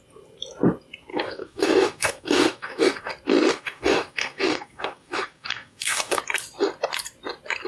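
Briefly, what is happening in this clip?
A person chewing a decorated sugar cookie with icing and sprinkles, heard up close.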